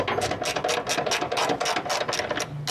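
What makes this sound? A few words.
ratchet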